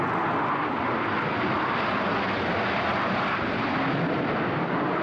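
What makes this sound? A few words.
aircraft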